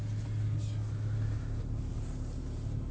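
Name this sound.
car engine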